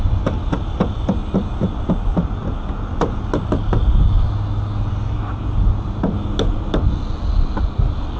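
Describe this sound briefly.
Auto-glass urethane cutting blade being struck and worked along the edge of the glass.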